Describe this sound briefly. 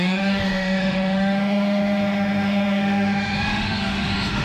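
Small two-stroke engine of a Piaggio Zip SP scooter heard from the rider's helmet, running at high revs on track.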